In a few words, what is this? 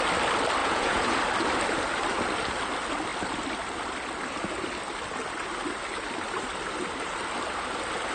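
running water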